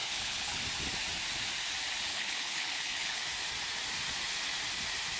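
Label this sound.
waterfall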